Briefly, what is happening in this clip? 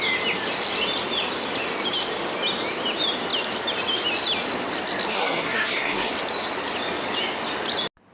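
Several small birds chirping and singing over a steady outdoor hiss.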